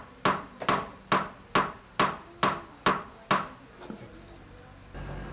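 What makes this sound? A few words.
hammer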